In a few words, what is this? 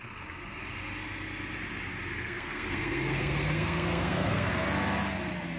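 bus engine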